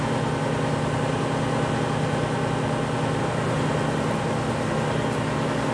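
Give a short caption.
Combine harvester's engine idling, a steady hum that does not change.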